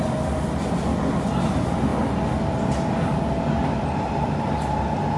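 Interior running noise of a Kawasaki C151 electric multiple unit on elevated track: a steady rumble of wheels and running gear, with a thin whine that grows stronger over the last second or two.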